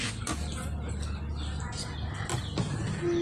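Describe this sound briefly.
Spoons and a ladle clinking against plates and an aluminium serving tray as food is dished out: a few separate sharp clicks. A faint bird call sounds behind them.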